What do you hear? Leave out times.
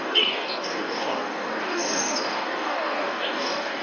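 Steady hum of street traffic.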